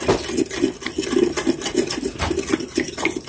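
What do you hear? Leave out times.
A metal spoon stirring baking soda and water in a small stainless steel bowl, making a quick, continuous run of small clicks and scrapes against the bowl.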